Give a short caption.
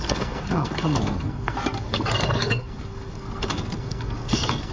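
Glass bottles, plastic bottles and cans clinking and knocking together as they are handled and fed into a reverse vending machine, over the machine's steady hum.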